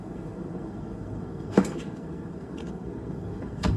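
Two sharp knocks about two seconds apart, the first the louder, over a faint steady low hum.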